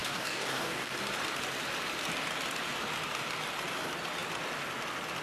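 HO scale model trains running past on the layout: a steady hissing rumble of small metal wheels on the track, with faint ticks.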